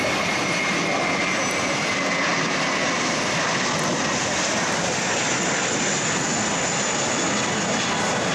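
Jet engines of an Airbus A320 at takeoff power as the airliner climbs away after departure: a loud, steady roar.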